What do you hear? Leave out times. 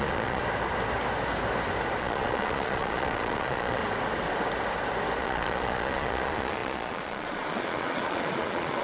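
Steady rush of flowing river water.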